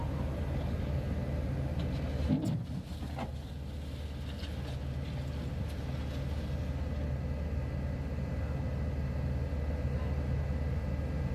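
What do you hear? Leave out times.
A heavy vehicle engine running steadily with a deep, even drone.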